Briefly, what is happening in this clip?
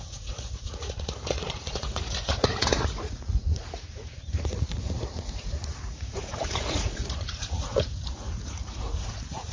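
Golden retrievers sniffing and nosing through grass close by, with irregular rustling and light steps over a steady low rumble.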